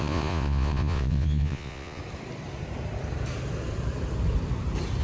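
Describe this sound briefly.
Motor vehicle engine and road traffic noise, loud and steady.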